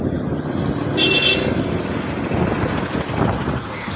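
Dense city road traffic heard from a moving vehicle: a steady rumble of engines and tyres, with a short high-pitched vehicle horn toot about a second in.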